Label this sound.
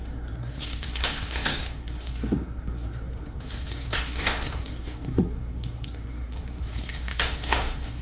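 card packs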